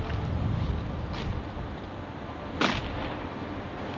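Honour guard company carrying out the shoulder-arms drill in unison: a sharp crack of hands slapping rifles about three quarters of the way in, with a fainter one earlier, over a steady outdoor rumble.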